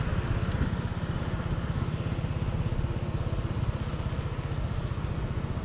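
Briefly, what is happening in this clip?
Motorcycle engine running steadily under way, with a low rumble of road and wind noise.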